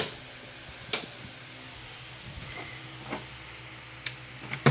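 Sharp clicks and knocks from a hand working the mini jeep's dash controls and its loose, red-lit light switch, five in all, the loudest near the end, over a steady low hum.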